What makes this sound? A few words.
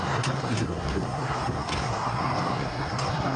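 motor vehicle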